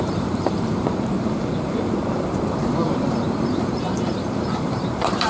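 A cricket bat strikes the ball once with a single sharp crack near the end, and players shout straight after it. Faint voices carry on across the ground throughout.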